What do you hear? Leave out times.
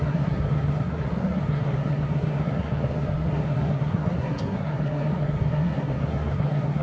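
Steady drone of an idling diesel engine, with a few faint clicks.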